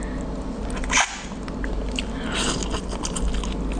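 Crackling and snapping of a raw marinated shrimp's shell being peeled by hand, with a sharp crack about a second in, then biting and chewing on the shrimp.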